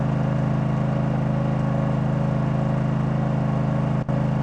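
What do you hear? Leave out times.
A Cub Cadet RZL zero-turn mower's engine running steadily at full throttle.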